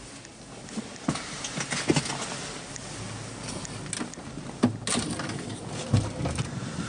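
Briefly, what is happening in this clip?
Hands handling a truck cab's built-in plastic fridge drawer and lid, making irregular clunks, knocks and rustles over steady background noise.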